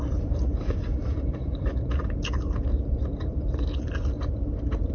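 A person chewing food with mouth close to the microphone, with irregular crunchy bites every so often over a steady low hum.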